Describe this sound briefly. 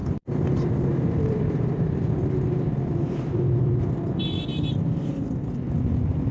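Passenger vehicle riding along: a steady engine and road rumble whose engine pitch rises and falls with speed.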